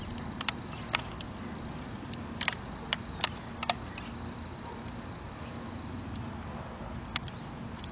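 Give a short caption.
Steady low rumble of a distant Airbus A340-300's four CFM56 jet engines as it climbs away high overhead.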